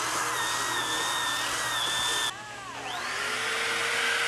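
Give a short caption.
Electric hand sander running steadily as it sands old paint off a fiberglass centerboard, its motor whine wavering slightly in pitch.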